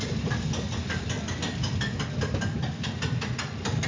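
Roller coaster train climbing the lift hill on its chain lift: a steady mechanical rumble with rapid, evenly spaced clacking as the lift chain pulls the cars up.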